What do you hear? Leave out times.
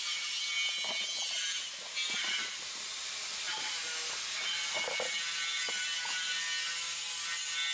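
Steady high-pitched machine whine and hiss from running shop equipment, with the rustle and a few clicks of a cardboard parts box being opened and a solenoid taken out.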